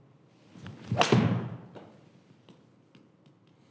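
A Mizuno MP20 MMC iron striking a golf ball, solidly struck: one sharp crack a little over a second in, after a brief swish, with a short ringing tail in the room.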